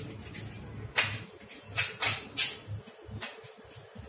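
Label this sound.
handling noise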